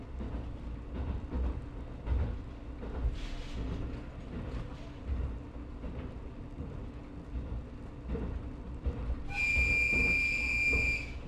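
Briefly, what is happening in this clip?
Diesel railcar running along the line, heard from the driver's cab: a low steady rumble with the clatter of wheels over rail joints. Two short high-pitched tones cut through.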